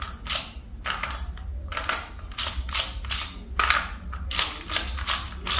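Clicks and clacks of a Sengso Square-series twisty puzzle's matte plastic layers being turned by hand, several turns a second in uneven runs.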